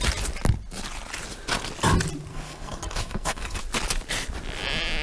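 Rubber boots crunching on snow-covered ice, with a series of short crunches and knocks.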